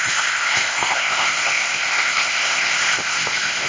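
Chopped onions and curry leaves sizzling steadily in hot oil in a kadai, with a few light clicks of a spatula stirring them.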